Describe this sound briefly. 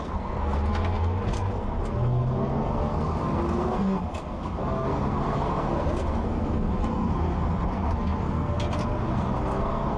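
Nissan Skyline R34 heard from inside the cabin while drifting. The engine revs rise and fall over and over with the throttle, over a steady rush of skidding tyres.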